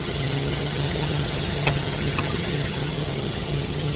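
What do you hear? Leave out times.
Hot oil sizzling steadily as kibbeh deep-fry in a pot.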